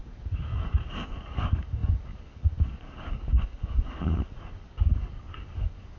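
Rowing boat taking a stroke from the bow seat: sharp knocks of oars turning in their oarlocks and of the rigging, over an irregular low rumble. The loudest knock comes a little past halfway.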